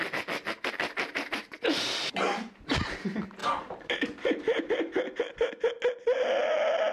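A young man laughing hard, close into a handheld microphone, in quick pulsing bursts broken by breathy gasps.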